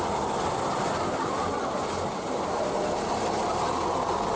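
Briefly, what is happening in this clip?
Heritage electric tram running on its rails: a steady rumble of wheels and running gear.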